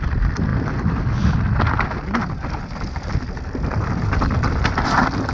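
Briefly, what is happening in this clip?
Mountain bike riding over a rough trail: tyres on dirt and stones and the bike rattling, a steady low rumble with scattered clicks and knocks.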